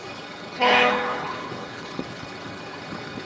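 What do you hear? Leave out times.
Street traffic.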